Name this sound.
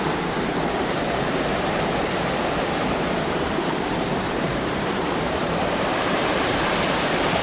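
river water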